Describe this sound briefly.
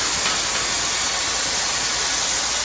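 Oxy-acetylene cutting torch hissing steadily as its flame cuts through steel.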